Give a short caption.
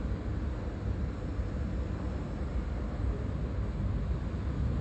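Steady low rumble with hiss of background noise, unbroken and even throughout.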